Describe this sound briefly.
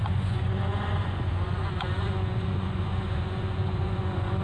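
Eachine EX3 quadcopter's propellers buzzing high overhead, a faint thin whine whose pitch wavers as the motors adjust. A few sharp clicks are heard over it.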